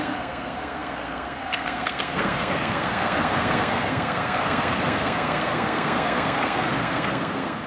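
Water rushing and splashing into a dunker (aircraft-cabin underwater escape trainer) as it plunges into the pool and floods. A few knocks about two seconds in, then a loud steady rush that drops away near the end as the cabin goes under.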